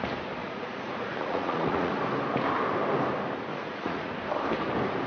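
Bowling centre din from many lanes at once: a steady rumble of bowling balls rolling down the lanes, with scattered pin crashes.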